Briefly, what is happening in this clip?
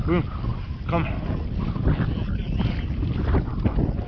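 Wind buffeting the microphone and choppy waves slapping against a bass boat's hull in rough water, with frequent sharp knocks throughout.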